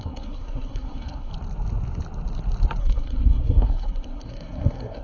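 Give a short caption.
Muffled underwater sound picked up by a submerged action camera: low sloshing and gurgling water.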